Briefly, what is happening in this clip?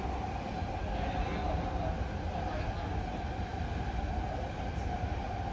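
Cabin noise inside a Hyundai Rotem/Mitsubishi K-Train electric multiple unit running along the line: a steady, loud rumble of wheels and running gear with an even mid-pitched drone over it.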